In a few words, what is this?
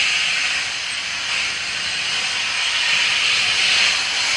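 steam locomotive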